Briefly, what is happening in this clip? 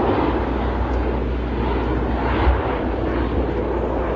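Lockheed C-130 Hercules four-engine turboprop passing low overhead.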